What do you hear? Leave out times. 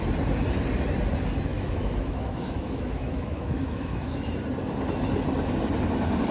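Freight train cars rolling past close by.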